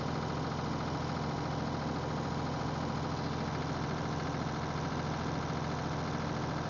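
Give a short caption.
Ford 4000 tractor engine idling steadily.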